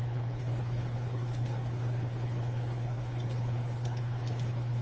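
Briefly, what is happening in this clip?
A few faint, scattered computer mouse clicks over a steady low electrical hum.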